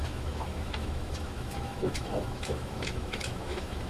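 Scattered light, irregular clicks of hands handling small wires and screws at a screw-terminal bus bar, over a low steady hum.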